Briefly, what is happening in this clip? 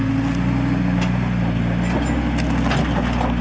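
Pickup truck engine working under load as it tows a travel trailer up a steep dirt trail.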